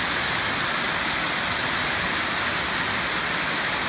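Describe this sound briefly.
Waterfall in high spring snowmelt flow, rushing water making a steady roar.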